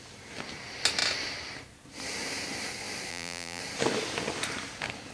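A person breathing slowly through the nose, two long breaths in and out with a short pause between them. Soft clicks and rustles come from hands shifting around the head and neck on a chiropractic table, the sharpest click about a third of half a second in.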